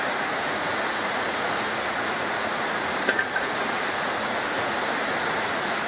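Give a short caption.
Heavy rain falling steadily on coconut palms, a dense even hiss.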